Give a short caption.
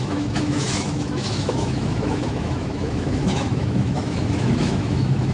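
Steady low mechanical hum, like a running engine, with scattered light clicks and rustles from eels being cut on a cloth with scissors.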